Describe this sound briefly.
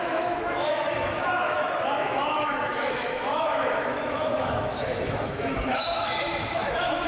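Basketball game in a large echoing gym: a ball bouncing on the hardwood court amid indistinct shouts and chatter from players and spectators.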